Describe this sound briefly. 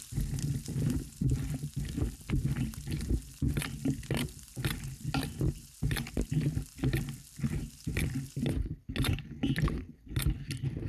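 A spatula stirring and scraping paneer cubes, onion and tomato through freshly added spice powders in a non-stick pan, in quick repeated strokes, with the food sizzling.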